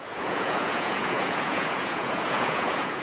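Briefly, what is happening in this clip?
Sea surf.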